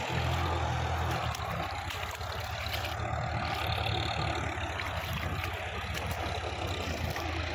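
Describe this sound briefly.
Diesel tractor engine running steadily at a distance, a low even drone with a fine rapid pulse.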